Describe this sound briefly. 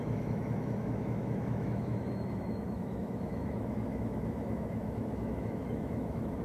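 WDS6 diesel shunting locomotive running steadily along the track, with its engine drone and rail noise.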